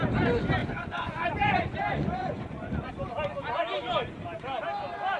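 Indistinct shouts and talk from several overlapping voices, with no clear words.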